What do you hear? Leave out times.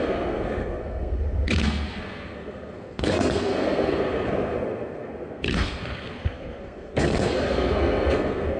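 Freedom Rider 500 g consumer fireworks cake firing its shots one after another.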